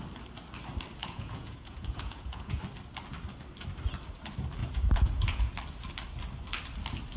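Hoofbeats of a ridden horse moving on sand arena footing: soft, repeated thuds with light clicks. One much louder thump comes a little past halfway.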